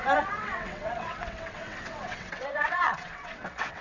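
Voices calling out at a distance in short, high-pitched phrases: once at the start and again about three seconds in. A few faint knocks come near the end.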